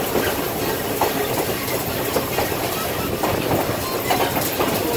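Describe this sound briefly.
Running noise of a passenger car pulled by steam locomotive CN #7470: a steady rumble with wheels clicking over the rail joints.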